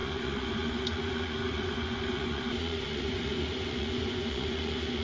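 Graphics card cooling fans running at 100% speed: a steady airy whir over a low hum. The NVIDIA GTX 1060 Founders Edition's blower fan gives way about two seconds in to the twin fans of the Gigabyte GTX 1060 G1 Gaming, and the hiss changes slightly.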